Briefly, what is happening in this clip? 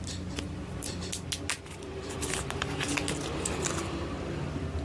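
Apple Pencil packaging being handled: the white cardboard tray and thin plastic and paper wrapping give a run of crisp clicks and crinkles.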